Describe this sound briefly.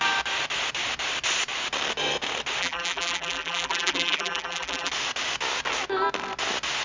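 Spirit box scanning through radio stations.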